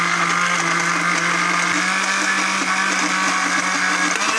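Electric blender grinding garlic and ginger with a little water and oil into paste, its motor running with a steady whine. Near the end it is switched off and the pitch falls as the motor winds down.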